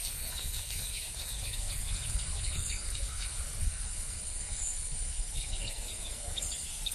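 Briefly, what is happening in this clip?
Outdoor rural ambience.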